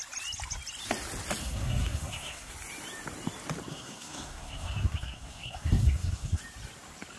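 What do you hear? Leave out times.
Bush ambience: birds chirping in quick, short calls throughout, with several bursts of low rumble.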